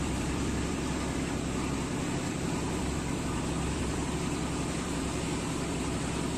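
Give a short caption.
A boat's engine running steadily.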